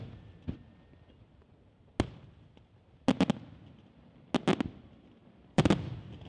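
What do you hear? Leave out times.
Di Matteo aerial firework shells bursting in the sky, about eight sharp bangs at uneven intervals, several in quick doubles and triples, each trailing off in a rolling echo.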